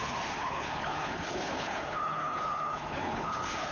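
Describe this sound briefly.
Wheel loader's diesel engine running under load as it pushes down a wooden house.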